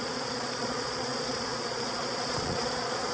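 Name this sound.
honeybees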